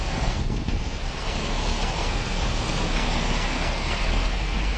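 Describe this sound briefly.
Steady rushing of a mountain stream tumbling over rocks, with wind rumbling on the microphone.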